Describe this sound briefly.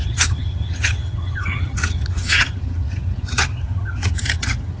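Knife cutting and peeling the bark-like skin off cassava roots: irregular sharp cracks and snaps as the peel splits away. Birds chirp now and then in the background, over a low steady rumble.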